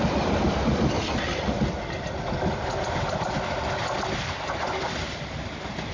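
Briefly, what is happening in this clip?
Metre-gauge passenger train running past at speed, its coach wheels clattering over the rail joints.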